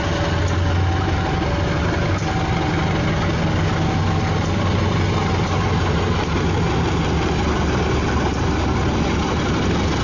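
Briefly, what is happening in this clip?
Diesel-electric locomotive passing close by, its engine running with a heavy low drone.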